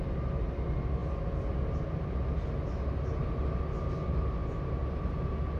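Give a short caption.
Volvo B7TL double-decker bus under way, heard from inside the saloon: its diesel engine gives a steady low rumble.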